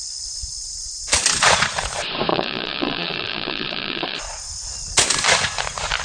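Two shotgun shots about four seconds apart, each trailing off in a short echo.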